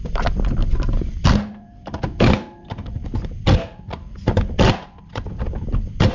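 About five sharp knocks, roughly a second apart, from hand tools working the wheel's lug nuts as the wheel is refitted.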